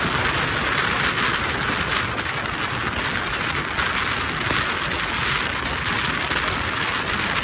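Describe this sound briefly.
Steady rushing road and wind noise from a vehicle driving along a paved road at speed, even throughout.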